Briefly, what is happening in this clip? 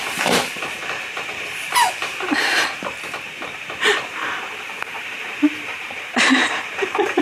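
A husky tearing and crinkling gift wrapping paper with its nose and paws, with high squeaks over the rustling.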